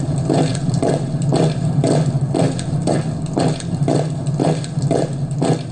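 Steady, evenly paced footsteps, about two steps a second, over a low steady hum.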